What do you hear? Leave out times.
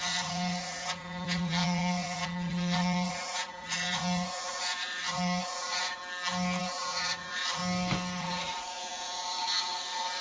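Electric hair clippers buzzing steadily while cutting hair, with a lower hum that comes and goes.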